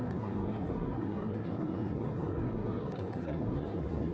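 Steady jet-engine and airflow noise of a Wizz Air Airbus A320 heard inside the cabin over the wing as the airliner rolls along the runway, with a faint steady whine above it.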